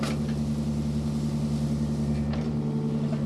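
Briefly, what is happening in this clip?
Yanmar excavator's diesel engine running steadily under work, with repeated sharp clanks and knocks from the bucket and arm as it digs out a muddy ditch.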